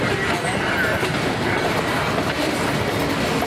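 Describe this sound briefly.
Freight train of covered hopper cars rolling past: a steady rumble of steel wheels on rail, with repeated clicks as the wheels cross the rail joints.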